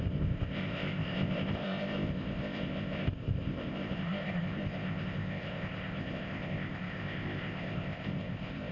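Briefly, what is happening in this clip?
A tricopter's three electric motors and propellers whine steadily, heard from the camera on board the craft.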